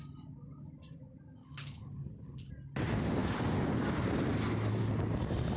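A steady low vehicle hum with a few light clicks. About two and a half seconds in, a sudden, much louder rumble of wind buffeting the phone's microphone takes over, as from a moving car.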